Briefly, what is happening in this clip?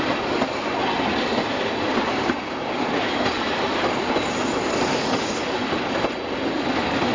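Moving train heard on board: a steady rattle and rumble of wheels running on the rails, with short irregular clicks and knocks as the wheels pass over the track.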